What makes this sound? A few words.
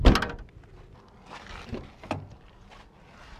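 car door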